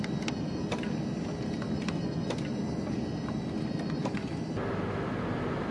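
Laboratory equipment ambience: irregular sharp clicks over a steady high-pitched whine. About five seconds in, the sound cuts abruptly to a steadier machine hum.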